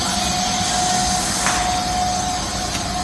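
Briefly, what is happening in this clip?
Wood-grain transfer machine's electric motors and fan running steadily: an even whir and hiss with a constant whine.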